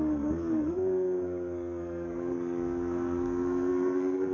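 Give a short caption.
Racing motorcycle engine in a 300-class road race held at high revs, with wind rumble on the onboard microphone.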